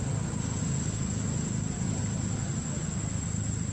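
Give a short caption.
Steady low rumble of a running engine, like a vehicle idling nearby, with a thin high steady whine over it.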